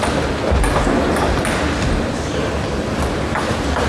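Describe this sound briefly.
Table tennis ball clicking in scattered single bounces, about nine sharp ticks at irregular gaps, over the hum of a sports hall.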